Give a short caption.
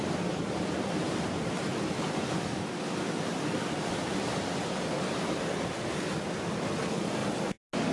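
Ocean waves breaking on the shore, a continuous rushing surf noise.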